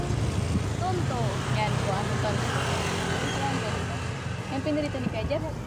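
Motorcycle tricycle's engine running at a steady low hum, with many short high chirping calls over it.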